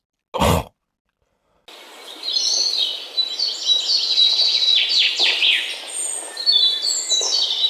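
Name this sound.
bird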